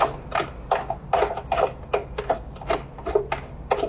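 Light, quick clicks, about three or four a second, as the hand screws on top of a riding mower's air filter housing are turned out by hand.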